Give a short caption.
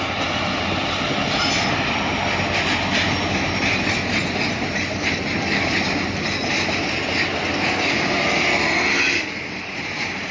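Diesel locomotive hauling a freight train of tank wagons approaches and passes: a steady engine hum and rumble grow louder.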